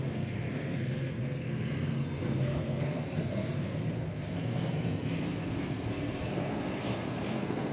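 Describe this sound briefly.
Racing hydroplane engine running at high speed.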